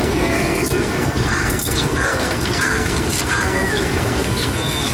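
A crow cawing several times in a row, the calls about two-thirds of a second apart, with a few thin bird chirps near the end, over a steady low background rumble.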